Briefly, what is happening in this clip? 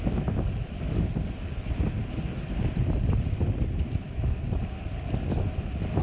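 Wind buffeting the microphone of a bicycle rider's camera at riding speed.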